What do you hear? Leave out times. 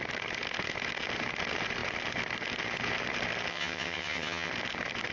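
Motorcycle cruising at a steady speed: a low, even engine hum under a constant rush of wind and road noise.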